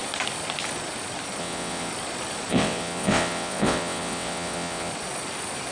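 Three sharp knocks about half a second apart, a little past the middle: a tree trunk being kicked to shake beetles down from the sap, with none falling. A steady high-pitched insect chorus runs underneath.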